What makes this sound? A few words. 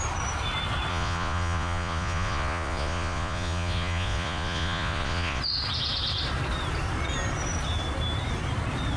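wild turkey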